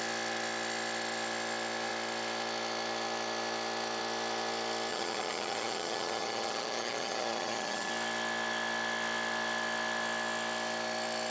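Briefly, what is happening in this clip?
Brute piston air compressor running steadily, its electric motor and pump filling the emptied tank, with clanking and clattering from the pump.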